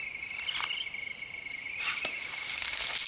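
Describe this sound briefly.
Night chorus of crickets and other insects.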